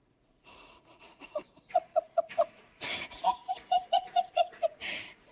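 A person laughing in two bouts of quick, rhythmic pulses, with breathy gasps between and after them; it cuts off suddenly near the end.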